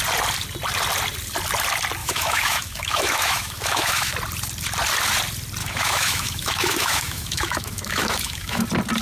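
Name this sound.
water splashing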